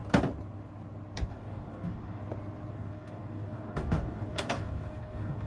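Cookware knocks on an electric stovetop: a saucepan set down with a sharp clank just under half a second in, then a wooden spoon stirring and knocking in a metal skillet, with a few more knocks near the end. A steady low hum sits underneath.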